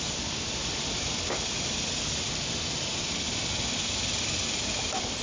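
Steady, even hiss with no clear source, with a faint click about one and a half seconds in and another near the end.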